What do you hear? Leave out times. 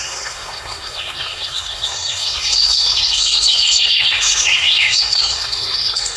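Mixed chorus of birds singing and calling: overlapping high chirps, trills and whistled notes.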